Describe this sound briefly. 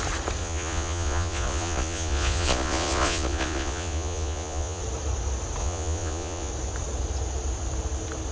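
Footsteps of a hiker walking along a sandy, leaf-strewn trail.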